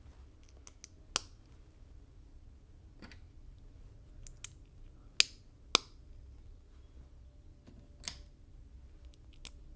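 Plastic LEGO pieces clicking as they are handled and pressed together: about seven sharp, scattered clicks, the loudest two half a second apart just after the middle.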